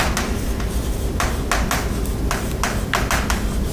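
Chalk writing on a blackboard: a quick series of short taps and scratches as the letters are stroked out.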